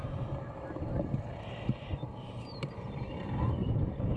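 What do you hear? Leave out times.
Brand-new engine of a 50% scale radio-control Cub droning in flight overhead, mixed with heavy wind buffeting on the microphone that rises and falls in gusts.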